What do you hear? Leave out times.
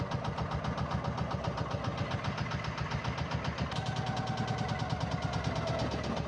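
Engine of a motorized outrigger fishing boat (bangka) running steadily under way, with a rapid, even beat.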